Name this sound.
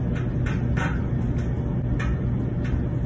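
laughter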